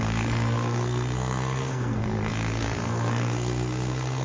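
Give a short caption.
KTM Duke 390's single-cylinder engine running through a Remus S-Flow slip-on exhaust with its dB killer fitted, riding on the road.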